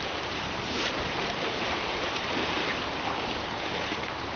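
Steady wind noise on the microphone mixed with the wash of waves against the shore at a very high tide.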